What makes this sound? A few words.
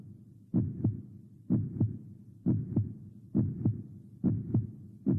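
heartbeat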